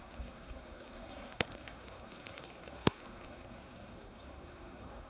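Blizzard wind buffeting a phone microphone: a steady rushing noise with low buffeting, broken by two sharp clicks about a second and a half apart around the middle.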